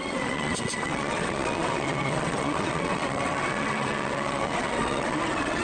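Volvo BM 4300 wheel loader's diesel engine and hydraulics working steadily as the bucket pushes dirt, heard from the operator's seat and sped up fivefold, with a wavering whine over the engine and a couple of short knocks near the start and about a second in.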